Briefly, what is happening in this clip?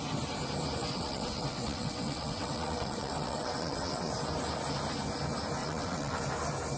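Small handheld butane torch burning with a steady hiss as it is swept over freshly poured epoxy resin to clear surface bubbles.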